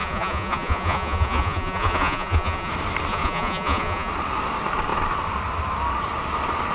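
Wind buffeting the microphone of a helmet-mounted camera on a moving 125 cc scooter, with the scooter's engine running underneath. A few short knocks come between about one and a half and three and a half seconds in.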